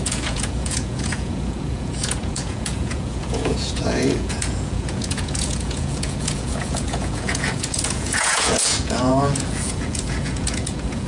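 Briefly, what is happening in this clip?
Transparent plastic covering film on a model airplane wing crinkling and crackling in scattered light clicks as the wing is handled and the film is ironed down.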